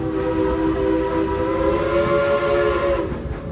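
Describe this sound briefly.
Chime whistle of the Dollywood Express narrow-gauge steam locomotive.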